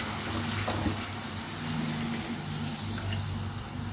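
Banana slices deep-frying in hot oil, a steady sizzle, with a couple of light clicks of the wire skimmer against the pan about a second in. The chips are fried through and being lifted out.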